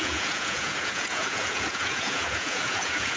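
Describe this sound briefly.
Small rocky mountain creek rushing and splashing over stones in little cascades, a steady, even hiss of running water.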